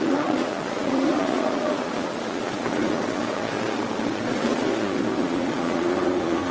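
Single Mercury outboard on a Sea Ray center console running at speed through chop, a steady engine drone whose note wavers a little as the boat rides the waves, over the rush of water and spray off the hull.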